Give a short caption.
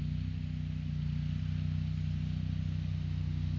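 Engine of a 6x6 amphibious ATV running steadily as it drives through a flooded track, growing slowly louder as it approaches.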